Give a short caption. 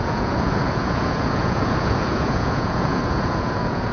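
Onboard sound of an RC airplane in flight: a steady rush of air past the airframe and microphone, with the propeller's thin whine. The whine wavers slightly in pitch and fades in and out.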